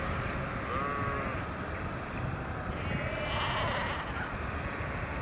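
Sheep bleating several times: calls around half a second in and a louder one between two and a half and three and a half seconds in, over a steady low rumble.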